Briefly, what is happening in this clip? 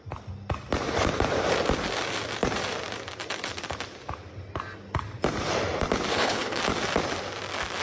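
Aerial fireworks going off: sharp bangs of shells launching and bursting over a crackling hiss. They come in three volleys.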